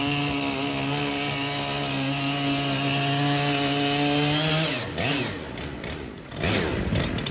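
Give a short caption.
Stihl 088 chainsaw's two-stroke engine running at steady high revs while it drives a surface-drive boat propeller.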